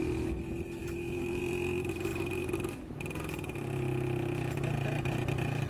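Small motorcycle engine running while riding along, with a steady high whine over the engine note. The sound dips briefly about two and a half seconds in, then picks up again.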